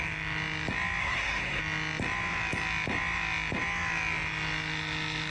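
A PMD Microderm Elite Pro microdermabrasion wand running, its small vacuum-suction motor giving a steady hum as the exfoliating tip is worked over the skin, with a handful of light clicks spread through.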